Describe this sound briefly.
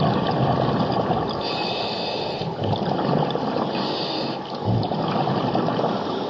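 A diver breathing underwater through a scuba regulator.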